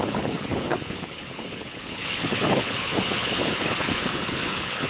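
Container freight wagons rolling past on the track: a steady rumble and hiss with irregular clacks of steel wheels over rail joints.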